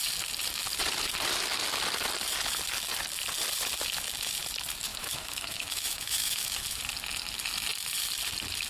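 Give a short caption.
Food frying over a campfire: a steady sizzle with many small crackles and pops, swelling a few times.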